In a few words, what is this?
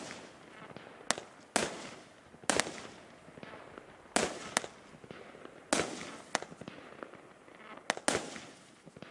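fireworks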